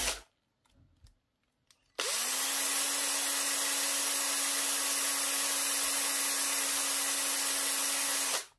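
Cordless drill motor spinning up with a brief rising whine about two seconds in, then running at a steady speed for about six seconds before stopping near the end.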